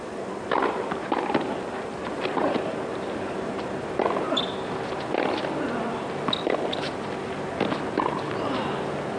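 Tennis rally: a ball struck back and forth by rackets and bouncing on the court, a string of sharp pops about once every half second to second.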